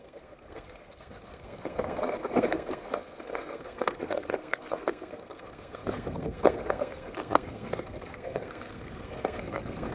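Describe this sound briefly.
Mountain bike riding over dirt and loose stones: steady tyre noise on the trail with scattered sharp knocks and rattles of the bike over rocks.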